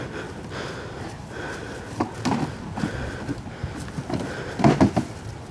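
Scuffling and scattered knocks as two people grapple against hollow plastic bins, with one sharp, loud knock and a couple of smaller ones about four and a half seconds in.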